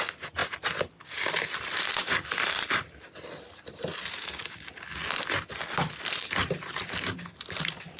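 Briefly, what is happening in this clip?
Fluffy slime being stretched, torn and squeezed by hand, making dense irregular crackles and small pops.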